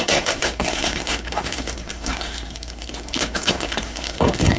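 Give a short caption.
Brown paper wrapping and packing tape on a parcel being torn and crinkled by hand in irregular bursts.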